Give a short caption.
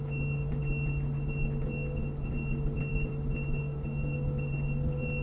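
Steady low hum of a port crane's machinery running.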